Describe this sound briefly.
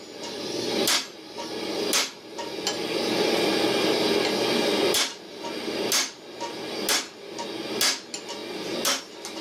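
Blacksmith's hammer striking a steel bar on an anvil.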